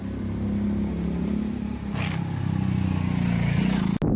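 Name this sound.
motorcycle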